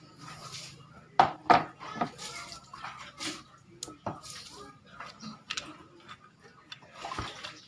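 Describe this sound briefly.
Irregular clicks, taps and clatter of small metal air rifle parts and tools being handled and fitted on a workbench.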